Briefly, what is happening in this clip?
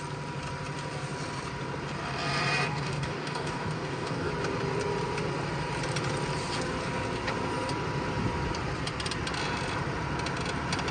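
New Holland tractor engine pulling a reversible plough through soft, wet ground under heavy load, foot down.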